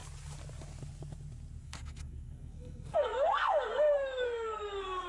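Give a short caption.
A siren sounding the call to gather for lunch.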